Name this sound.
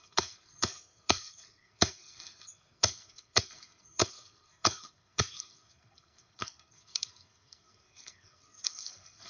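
chopping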